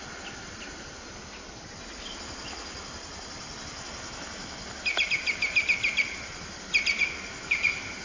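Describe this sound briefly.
Outdoor ambience of birdsong over a faint, steady high insect hiss.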